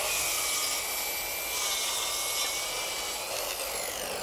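Festool HK 85 EB corded circular saw running at full speed with a high whine, fitted on a guide rail for cross-cutting a thick beam. About three and a half seconds in, the whine falls in pitch as the blade spins down.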